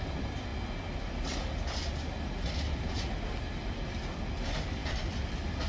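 Freight train of Freightliner bogie hopper wagons rolling past close by: a steady low rumble, with short wheel clatters coming in pairs every second or two as the bogies go by.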